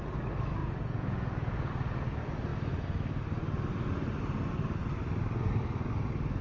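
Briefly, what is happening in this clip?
Steady street traffic: motorcycles and cars running past close by, a continuous mix of small-engine hum and tyre noise.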